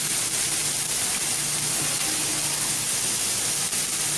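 Chopped onion, carrot, capsicum and green chilli sizzling steadily in hot oil in a flat pan, freshly added to be sautéed.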